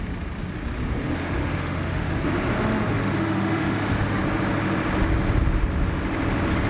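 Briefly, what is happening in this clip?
Diesel engine of a JCB telehandler running steadily while the machine holds a roof truss on its boom.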